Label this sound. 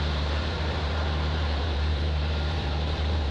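train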